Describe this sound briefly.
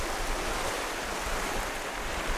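Steady, loud rushing noise of wind buffeting the camera microphone while riding, mixed with mountain bike tyres rolling on a gravel road.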